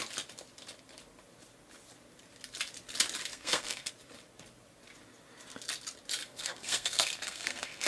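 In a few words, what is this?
card pack wrapper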